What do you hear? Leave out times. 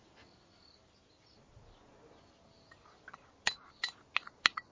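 A spoon clinking and scraping against glass bowls and a glass jug.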